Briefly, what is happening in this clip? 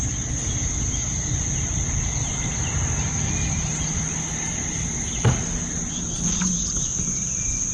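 Steady, high-pitched chorus of insects droning over a low rumble of outdoor noise, with a few faint clicks and knocks late on.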